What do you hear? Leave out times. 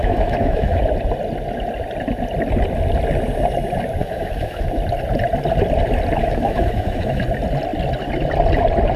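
Steady muffled underwater rushing and gurgling, picked up by a camera submerged in water.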